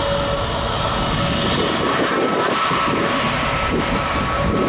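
Airbus A321neo's twin turbofan engines running while the airliner taxis: a steady jet rumble with a constant whine from two fan tones.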